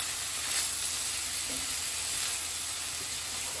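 Ground beef and eggs sizzling steadily in a hot cast iron skillet as they finish cooking dry.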